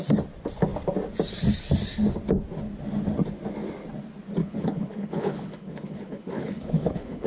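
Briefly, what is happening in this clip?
A rubber grommet and wiring cable being handled and pushed into a hole in a car's underbody: a string of small irregular knocks, rubs and rustles.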